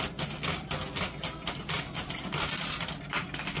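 Quarters clinking and clattering at a coin pusher arcade machine, a rapid, irregular run of small metallic clicks. A loud cry of "Ow!" comes at the very end.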